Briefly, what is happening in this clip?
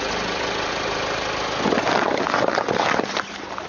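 Car engine idling as the tyre rolls slowly onto small plastic toys, with clusters of sharp cracks and crunches as they break under the weight. It comes as a string of short clips, the engine hum changing level abruptly between them.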